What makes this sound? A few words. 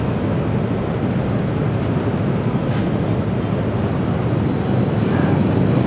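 traffic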